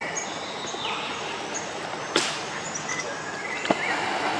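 Outdoor ambience with small birds chirping now and then over a steady hiss, after a brief dropout at the start. A sharp click sounds about halfway through, and a louder one comes just before the end.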